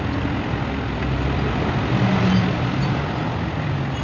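Steady hum of a running motor vehicle engine, a little louder about two seconds in.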